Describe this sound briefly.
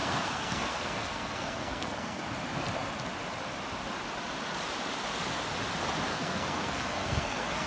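Sea surf washing up onto a sandy beach: a steady rushing wash of small breaking waves that swells and eases as they run in, with wind on the microphone.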